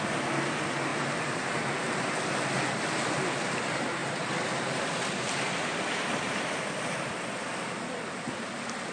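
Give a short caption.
Sea surf washing and breaking over shoreline rocks, a steady rushing wash of water.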